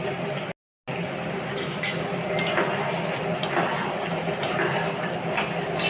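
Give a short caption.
A steady hum over a simmering chicken curry.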